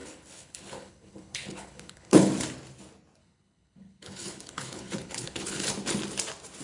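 Scissors cutting the plastic strapping on a cardboard box, with a loud sharp snip about two seconds in, followed by crackly cardboard and plastic rustling and clicking as the box is handled.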